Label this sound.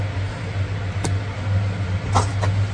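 scissors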